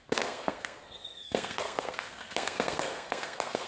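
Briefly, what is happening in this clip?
Fireworks display: an irregular string of aerial shell bangs and sharp crackling pops.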